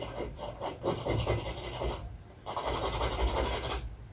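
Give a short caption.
Charcoal drawn across canvas, faint and scratchy: a few short strokes.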